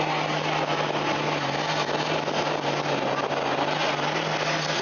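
A modified pulling tractor's diesel engine running flat out under heavy load as it hauls the sled down the track. The smoke is thick and black, the sign of an engine fuelled hard at full power. The note is steady and drops slightly about two seconds in.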